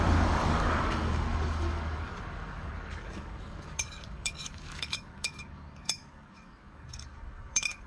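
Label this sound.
spoon on glass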